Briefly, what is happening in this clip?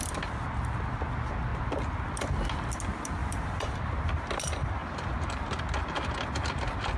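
Scattered metallic clicks and clinks of a spark plug wrench being fitted and turned on the spark plug of a 25 cc leaf blower engine that is not running.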